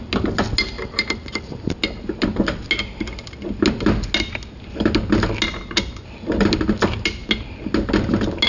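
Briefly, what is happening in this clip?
Hand torque wrench tightening the stator-support bolts on a Toyota A340 automatic transmission's front oil pump to 80 inch-pounds: quick, irregular ratchet clicks, with light metallic clinks of the socket and pump housing.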